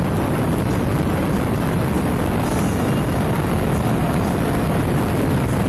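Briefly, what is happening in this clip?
Steady, loud rush of wind on the microphone over the low drone of a motorcycle cruising at highway speed.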